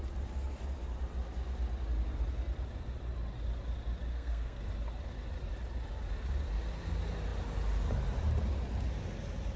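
A motor vehicle running close by on the road, heard as a steady low rumble with a faint engine tone that rises slightly near the end.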